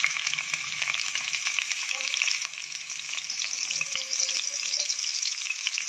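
Thinly sliced onions sizzling hard in hot cooking oil, just after being dropped in: a loud, steady frying hiss full of tiny crackling pops.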